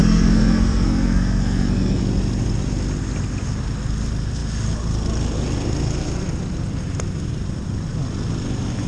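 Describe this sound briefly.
Snowmobile engines running.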